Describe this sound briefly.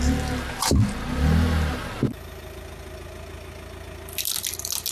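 A car tyre slowly rolling over dry pine cones.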